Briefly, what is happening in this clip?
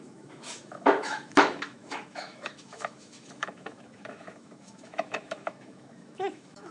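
Hardwood strips knocking and clicking against each other and the pipe clamps as they are set in place and pressed flat. The light knocks come irregularly.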